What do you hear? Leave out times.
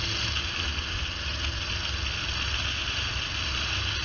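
Ariel Square Four's four-cylinder square-four engine running as the motorcycle rides along.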